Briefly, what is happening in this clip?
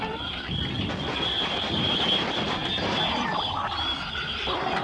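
Lo-fi experimental cassette tape collage: a dense, steady wash of noise with a thin high whine running through it and indistinct voice-like sounds buried in the mix.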